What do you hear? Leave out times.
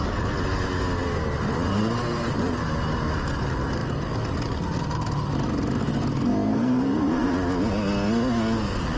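Several motocross bikes racing, their engines revving up and down overlapping as they accelerate, shift gears and ease off around the track.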